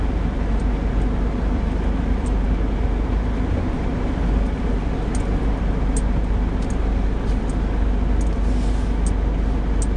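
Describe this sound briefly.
Steady low rumble of a Mitsubishi Pajero 4WD on the move, heard from inside the cabin.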